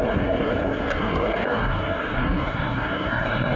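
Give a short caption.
Orbea Wild FS M20 e-mountain bike's mid-drive motor whining steadily under heavy load in turbo assist on a steep climb, over a low rumble.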